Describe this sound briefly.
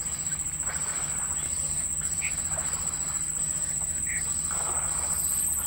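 A steady high-pitched insect buzz, like crickets in the grass, over a low steady hum.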